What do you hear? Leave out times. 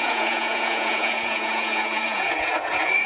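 Jaipan Fruttica mixer grinder running at full speed, its stainless-steel medium jar grinding chunks of ginger and garlic with a little water into a paste.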